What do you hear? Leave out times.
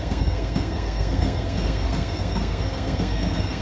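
Two EMD SD40-2 diesel-electric locomotives, each with a turbocharged 16-cylinder two-stroke engine, running as they roll slowly past close by. The engines give a heavy, steady low rumble.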